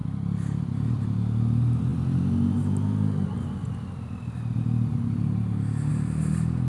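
Yamaha MT-09's 847 cc inline-three engine breathing through an aftermarket Akrapovic exhaust as the bike is ridden. The engine note builds, eases off about four seconds in, then picks up again.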